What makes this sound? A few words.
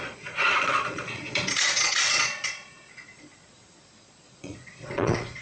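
pouring berries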